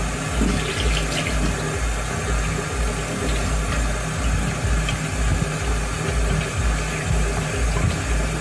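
Kitchen faucet running steadily into a stainless-steel sink as vegetables are rinsed by hand under the stream. A low, regular pulse comes about twice a second underneath.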